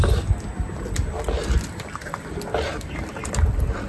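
Spoon stirring and scraping in a karahi as the banana-and-milk mixture is poured into hot milk: irregular soft clicks and knocks over a low rumble.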